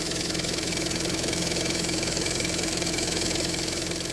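A steady machine-like drone: a low hum of several held tones with a hiss over it, fading away near the end.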